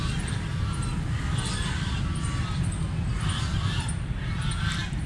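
Domestic ducks quacking in short, repeated calls about once a second over a steady low rumble.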